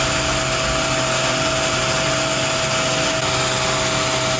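Diode laser module's small cooling fan running, a steady whir with a steady hum over it.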